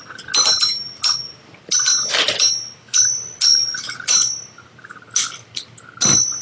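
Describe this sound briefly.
Rock Leone and Dark Wolf Beyblade metal spinning tops clashing in a plastic stadium.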